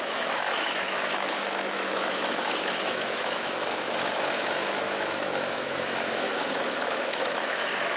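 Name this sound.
lawn mower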